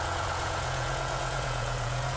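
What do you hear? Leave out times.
BMW M5's V10 engine idling steadily. It has a misfire on cylinder 10, which the owner suspects is an ignition coil.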